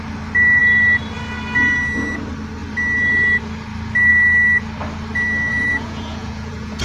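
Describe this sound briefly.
Dashboard warning chime of a 2007 Toyota Corolla beeping with the ignition on: four short beeps, a sharp click.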